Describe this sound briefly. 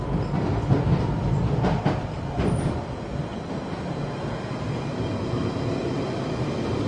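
London Underground Central line 1992 Stock train running on its rails.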